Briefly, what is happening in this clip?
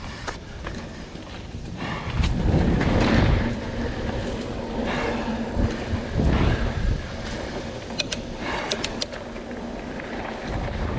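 Mountain bike ridden along a dirt forest trail: tyres rolling over dirt and leaves with scattered ticks and rattles from the bike, and three rumbling gusts of wind on the microphone as the bike picks up speed.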